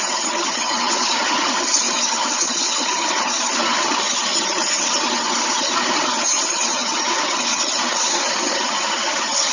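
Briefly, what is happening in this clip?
Wood lathe running while a turning tool scrapes grooves into a spinning wooden ball: a steady motor hum under a hissing cut whose high end comes and goes as the tool meets the wood.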